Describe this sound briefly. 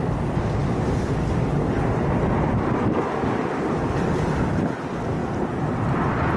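Wind buffeting the microphone: a steady, low rushing rumble.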